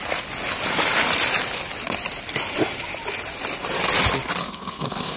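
Leaves and vines rustling as a squash is pulled off the plant by hand, with a sharp snap about one and a half seconds in and a smaller one half a second later.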